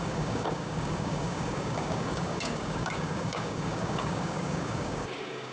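Tableware clicking: about four sharp clicks of chopsticks and plates, over a steady restaurant background hum that thins out near the end.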